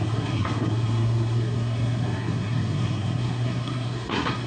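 A steady low mechanical hum, like a motor running, with one sharp knock about four seconds in.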